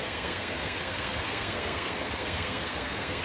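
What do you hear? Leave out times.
Shallow, rocky mountain stream running over stones: a steady rush of water.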